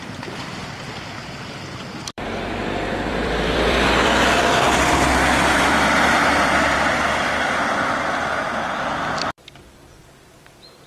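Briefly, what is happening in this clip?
A car passing close and driving away, its tyre and engine noise swelling to a peak and fading slowly. Before it comes a steady hiss of wind and waves, and after it a quiet stretch with a couple of faint clicks.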